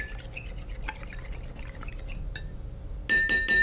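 A metal teaspoon stirring hot coffee in a glass to dissolve the sugar, with faint soft clinks, then about four quick, sharp taps of the spoon against the glass near the end, each with a brief ring.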